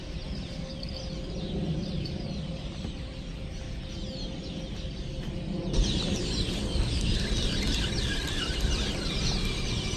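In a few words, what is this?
birds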